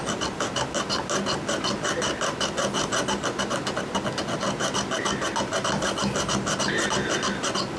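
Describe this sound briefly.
A razor saw cutting through a plastic model-kit fuselage half in rapid back-and-forth strokes, with a thin high squeak riding on the rasping.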